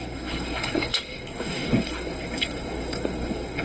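A person chewing a mouthful of Braunschweiger, with small wet mouth sounds, and one sharp clink of a metal fork set down on a plate about a second in.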